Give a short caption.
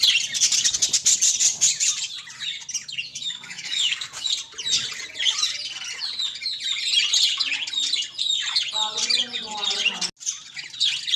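A flock of budgerigars chattering.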